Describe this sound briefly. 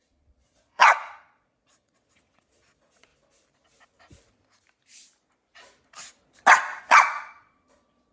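Small long-haired dog barking in short single barks.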